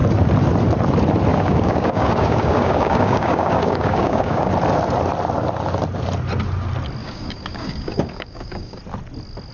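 A car driving past, a steady rush of road and engine noise that dies away about five and a half seconds in. An insect's steady high trill then sets in, with scattered clicks and a car door being opened near the end.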